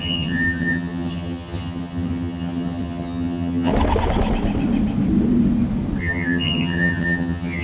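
Small birds at a feeder: a short chirping call, given twice about six seconds apart, and a brief flutter of wingbeats about three and a half seconds in.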